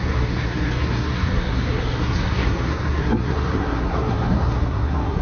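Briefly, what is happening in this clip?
Steady low drone of a sportfishing boat's engines, with wind on the microphone and water washing along the hull.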